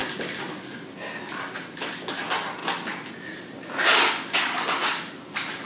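Slow, effortful walking in full-length leg braces with forearm crutches on a laminate floor: crutch tips tapping and braced shoes scuffing and dragging, with the longest and loudest scrape about four seconds in.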